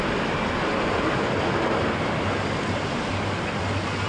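A motorboat's engine running with a steady low drone, under the wash of waves and wind blowing on the microphone.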